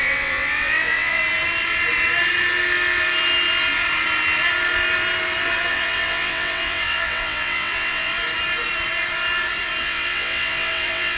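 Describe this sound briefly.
E-flite Blade mSR micro RC helicopter's electric motors and rotors spinning up to speed.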